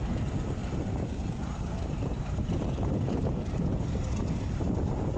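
Diesel-electric locomotive running as it moves along the tracks, a steady low engine noise.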